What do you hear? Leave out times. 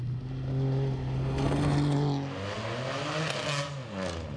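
Turbocharged three-cylinder engine of a Dacia Sandero 0.9 TCe rally car running hard as the car drives past.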